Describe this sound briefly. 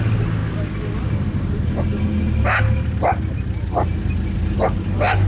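Cheetah cubs hissing and snarling at a black-backed jackal that is trying to get at their gazelle kill.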